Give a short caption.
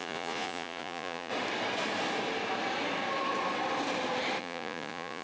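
Metro Valparaíso electric commuter train pulling into an underground station, its motors and wheels running steadily with whining tones that shift in pitch as it brakes.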